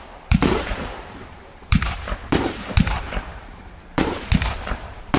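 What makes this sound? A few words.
fireworks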